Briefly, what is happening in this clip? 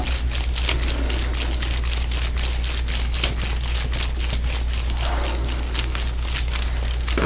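Dense fine crackling and crunching as a forearm presses and rolls over a large muscle knot beside the shoulder blade on a bare back, picked up close.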